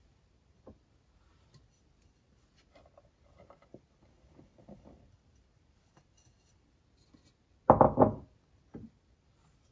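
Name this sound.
crockery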